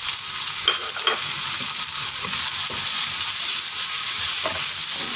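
Onion, tomato and spice masala sizzling steadily in hot oil in a nonstick kadhai, stirred with a slotted spatula, with two sharp scrapes of the spatula about a second in.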